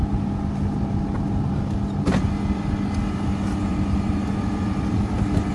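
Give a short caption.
Carrier 38QCA outdoor air-conditioner condensing unit, about 30 years old, running: a steady hum of the compressor and condenser fan.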